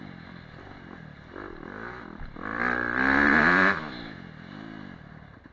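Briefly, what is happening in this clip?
Dirt bike engine revving up and down as it is ridden over rough ground, the throttle opening and closing again and again.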